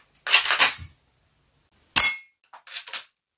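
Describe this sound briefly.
Low-power airsoft pistol (under 0.5 joule) shooting 6 mm BBs at an empty glass bottle.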